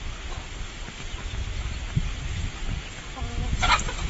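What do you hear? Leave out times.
Chicken clucking in short calls, several times over, with a few sharp clicks in between.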